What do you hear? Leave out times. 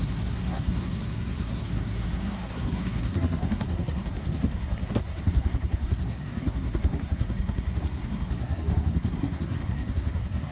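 Bell UH-1 Huey helicopter in flight, heard from inside the cabin: the two-blade main rotor's steady, rapid beat over the even drone of the turbine engine.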